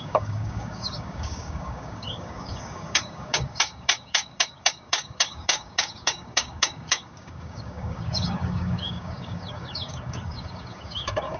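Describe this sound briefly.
Small birds chirping on and off over a low steady rumble.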